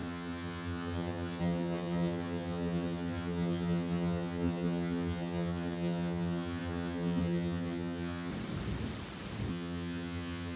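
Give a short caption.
Heavy tropical downpour pouring steadily, with rolling thunder.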